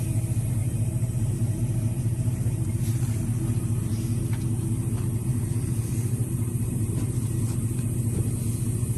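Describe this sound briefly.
A truck engine idling steadily, with a scattering of knocks and thumps as heavy cardboard boxes and a wooden pallet are shifted and set down on the trailer floor and in a pickup bed.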